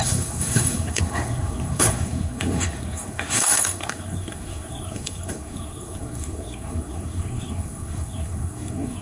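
A few sharp knocks and clicks, loudest about three and a half seconds in, from the phone being handled, with small birds chirping faintly in short high notes through the middle.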